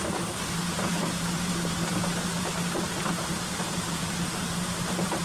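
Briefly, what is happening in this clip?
Steady rain hiss with scattered, irregular drops tapping close by, over a steady low hum.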